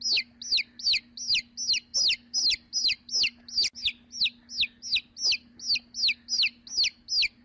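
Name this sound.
chick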